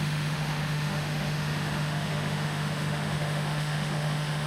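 Steady low hum of the koi tank's pump and filtration, with water splashing in from the inlet.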